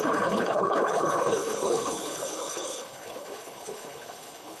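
A scuba diver's exhaled bubbles gurgling up past the camera underwater, dying away about three seconds in. A thin high hiss with steady whistling tones sounds alongside from about one to three seconds in.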